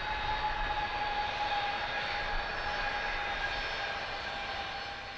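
Jet airliner's engines passing: a steady whine over a broad rush, slightly lower in pitch and fading toward the end as the aircraft moves away.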